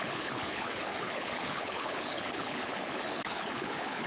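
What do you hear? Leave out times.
Shallow stream running over rocks, with occasional splashes as people wade through the water.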